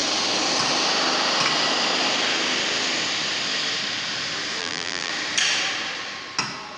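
Foaming tunnel press machinery running with a loud, steady hiss that starts suddenly, then two sharp metallic knocks near the end.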